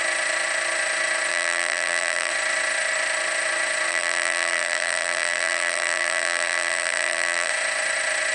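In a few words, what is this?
drone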